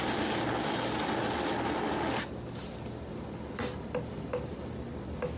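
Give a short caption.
A butane torch hissing steadily as it heats a nectar collector's tip.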